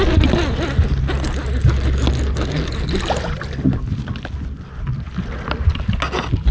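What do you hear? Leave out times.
An angler bringing in and handling a white bass in a small fishing boat.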